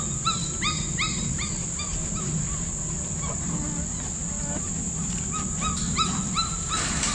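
Cane Corso puppies whining and crying in a string of short, high whines, two or three a second, each rising then falling. The owner takes them to be crying for food. A brief rustling noise comes about seven seconds in.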